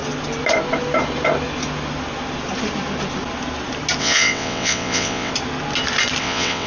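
Kitchen clatter of pots and utensils: a ringing clink and a few knocks about half a second in, then a scatter of sharp clicks and clinks in the second half, over a steady low hum.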